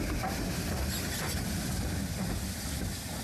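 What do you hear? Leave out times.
0 gauge model tank locomotive running along the track, its wheels rattling and clicking over the rail joints over a steady hum.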